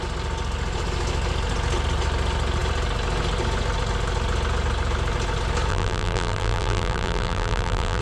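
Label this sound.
sawmill engine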